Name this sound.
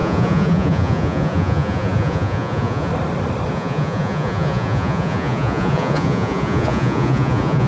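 traffic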